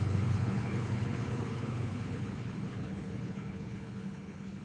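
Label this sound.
vehicle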